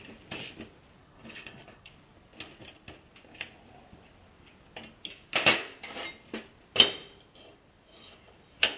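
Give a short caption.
Metal parts and hand tools clanking and knocking on a steel workbench in irregular sharp strikes.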